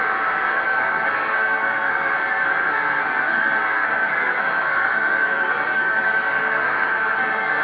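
Sport motorcycle doing a stationary burnout: the engine is held steadily at high revs while the rear tyre spins against the road.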